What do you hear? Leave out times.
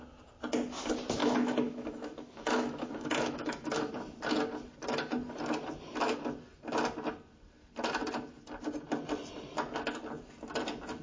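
Hands fitting a plastic mounting bracket and nut onto the back of a dash-mounted voltmeter: an irregular run of light clicks, taps and rubs of plastic and metal.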